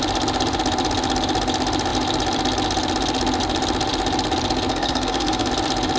movie projector-02
The sound from our 8mm movie projector, Eumig M, was recorded while showing a film. The sound was recorded rather close (½ m) to the mid of the projector in a well-damped room with a Zoom H4 stereo recorder, mounted on a three-pod.
8mm, film, hobby, movie, projector